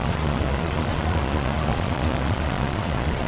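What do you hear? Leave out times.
Steady, even rushing of water from the cascades of Kuang Si Falls.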